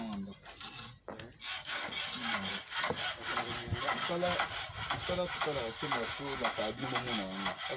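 Mason's trowel scraping and working cement mortar on concrete blocks, a rapid run of rough scraping strokes, with voices talking faintly underneath.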